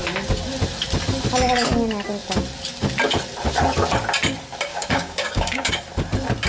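Metal ladle stirring and scraping chopped carrots, hotdog and chicken around an aluminium pot, clinking against the metal again and again, over the sizzle of the ingredients sautéing.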